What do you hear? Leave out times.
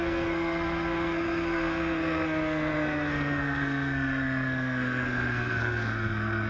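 Electric motor and propeller of a Skywalker 1680 RC plane running, heard from on board over a rush of wind. The motor slows.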